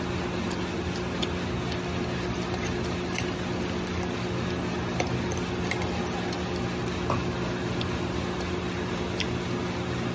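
A steady low machine hum, with scattered light clicks and taps of a metal spoon scooping balut out of a porcelain egg cup, and soft wet chewing.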